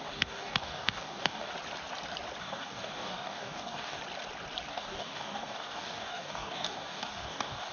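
Water flowing steadily through a narrow field channel, an even rushing trickle. Sharp short clicks sound repeatedly in the first second or so, and a few more come near the end.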